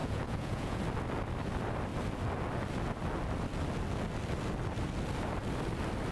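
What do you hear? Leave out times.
Loud, steady rush of wind buffeting the microphone of the camera mounted on an FPV flying wing diving at high airspeed.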